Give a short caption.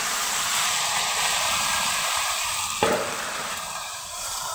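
Water poured from a mug into a hot kadai of cooking jujube (ber) pickle. It hisses and sizzles as it hits the pan.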